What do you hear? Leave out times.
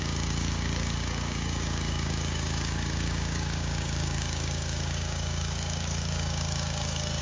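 Engine of a Barreto compact tracked trencher running steadily as it digs a trench.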